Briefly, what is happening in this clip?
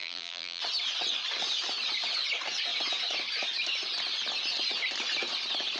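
A coop-full of young chickens cheeping and peeping all at once, a dense, steady chorus of many overlapping high calls.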